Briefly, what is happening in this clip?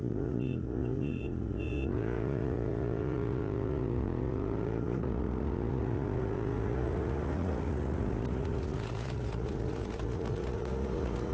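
Royal Enfield Interceptor 650 parallel-twin engine accelerating hard at full throttle. Its pitch climbs and dips at each gear change, with wind rushing over the camera microphone.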